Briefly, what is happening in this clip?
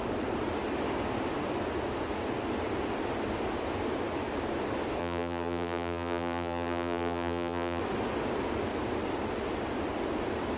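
Flood water discharging under Kaw Dam's open spillway gates into the turbulent stilling basin: a loud, steady rushing roar of churning white water, unbroken throughout.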